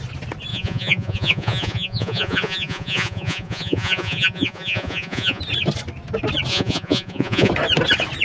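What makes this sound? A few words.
chicken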